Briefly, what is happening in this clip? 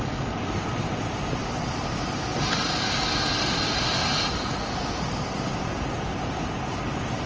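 Steady road noise inside a car's cabin cruising at highway speed, about 60 mph: a continuous low rumble of tyres and engine with a wash of wind.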